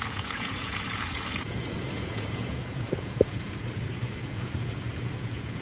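Stream water flowing steadily over rocks, with one short sharp sound about three and a half seconds in.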